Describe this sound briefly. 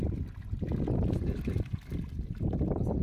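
Heavy wind rumble on the microphone, swelling and dipping, over water sloshing and trickling as a mesh net trap full of small fish is shaken out into a bamboo basket in shallow water.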